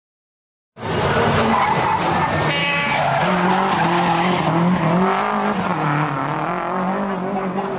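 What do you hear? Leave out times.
Toyota Celica GT-Four ST165 rally car's turbocharged four-cylinder engine revving hard, its pitch climbing and dropping again and again through gear changes and lifts, with tyre squeal as the car slides through corners.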